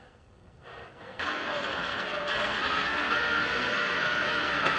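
An electric drill starts up about one and a half seconds in and runs steadily, its bit cutting through stacked steel languette strips, with a thin whine that wavers slightly in pitch.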